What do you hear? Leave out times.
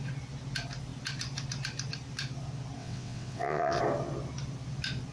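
Irregular small clicks and taps of a small metal-and-plastic handheld device being turned and fiddled with in the fingers.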